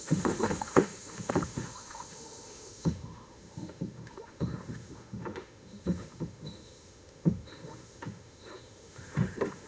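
Irregular knocks, scrapes and splashes against the kayak as a large hooked turtle struggles while the hook is being worked out. A high insect buzz in the background cuts off about a third of the way in.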